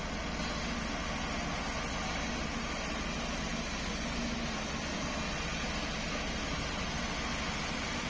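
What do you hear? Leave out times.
Caterpillar CS54B single-drum road roller's diesel engine running steadily as the roller drives over a dirt road bed.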